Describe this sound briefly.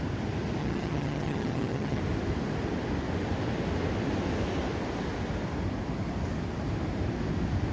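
Ocean surf breaking on the shore: a steady rushing noise with slow, gentle swells in loudness.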